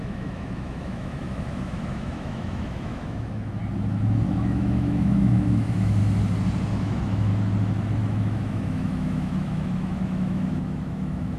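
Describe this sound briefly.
Road traffic passing close by, with tyre hiss swelling and fading as vehicles go past.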